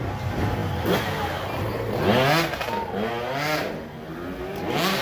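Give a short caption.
Dirt bike engine revving up and down in repeated short blips, its pitch rising and falling several times as the rider works through a tight obstacle section.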